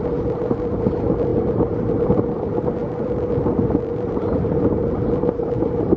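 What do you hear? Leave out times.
Sightseeing boat's engine running steadily with a constant hum, with wind buffeting the microphone.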